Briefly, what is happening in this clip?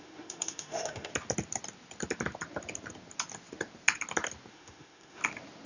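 Typing on a computer keyboard: runs of quick key clicks with short pauses between them.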